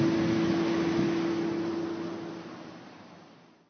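Outdoor seashore ambience: a steady low engine-like hum over a noisy wash, fading out to silence shortly before the end.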